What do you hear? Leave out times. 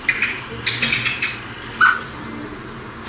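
Birds chirping in short bursts.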